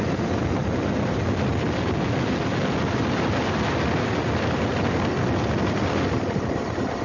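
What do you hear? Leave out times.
Steady, loud engine and rushing-air noise of a light aircraft, heard from on board.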